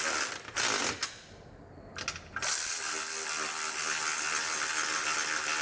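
Cordless electric ratchet with a 13 mm socket whirring as it runs nylock nuts down onto running-board bolts. It runs, stops about half a second in, gives a couple of short bursts, then runs steadily again for the last three and a half seconds.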